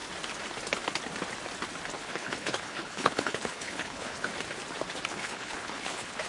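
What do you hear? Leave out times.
Steady rain falling, with many separate drops heard as small ticks; it starts suddenly and holds even throughout.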